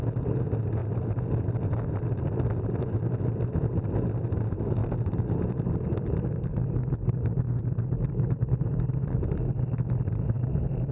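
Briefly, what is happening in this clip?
Steady wind rumble on a bike-mounted action camera's microphone while cycling along a road.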